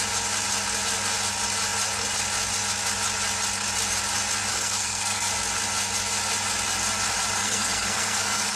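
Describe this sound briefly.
Old metal lathe running with a steady machine hum and a hiss, while a boring bar cuts inside a workpiece spinning in the chuck to bore a seat for a bearing.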